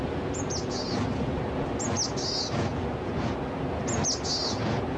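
A small songbird repeating a short high phrase, two quick down-slurred notes followed by a brief trill, about every two seconds. Faint crunching snowshoe steps in snow come in between, about four of them.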